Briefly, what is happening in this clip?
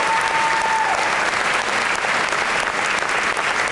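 Audience applauding steadily in a large hall.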